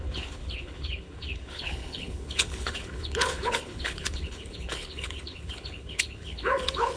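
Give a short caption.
Pruning shears snipping custard apple branches.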